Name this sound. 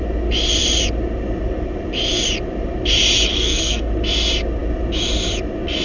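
barn owl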